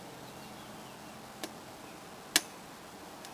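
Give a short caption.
Three sharp clicks over a steady hiss while newspaper is being lit under a metal chimney charcoal starter.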